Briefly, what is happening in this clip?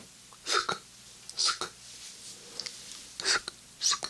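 Whispered 'sk sk' mouth sounds made close to a binaural microphone.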